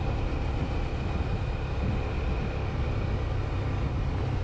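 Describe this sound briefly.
Suzuki V-Strom 650 XT's V-twin engine running while riding, its pitch rising and falling a few times, under a heavy low wind rumble on the microphone.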